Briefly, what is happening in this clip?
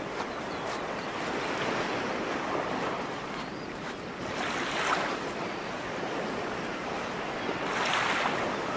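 Ocean waves washing onto a sandy shore.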